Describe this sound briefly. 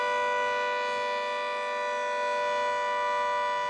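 Federal Signal 2T22 dual-tone outdoor warning siren sounding a steady alert: a loud, constant two-note chord held at full pitch, swelling slightly in loudness now and then.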